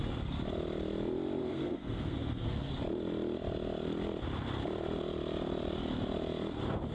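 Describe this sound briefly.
2018 Yamaha YZ450F's single-cylinder four-stroke engine running hard, its pitch rising and falling repeatedly as the throttle is opened and backed off, with brief lifts of the throttle along the way.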